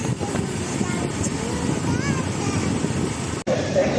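Wind buffeting the phone's microphone on a moving motorcycle, a steady low rush mixed with the ride's road noise, with a faint voice about two seconds in. It cuts off suddenly near the end.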